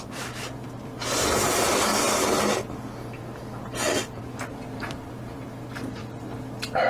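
Cup ramen noodles slurped in one long draw of about a second and a half, followed by two short, softer mouth sounds.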